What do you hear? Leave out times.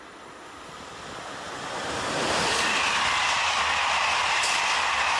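Freight train of tank wagons passing close below, hauled by a locomotive.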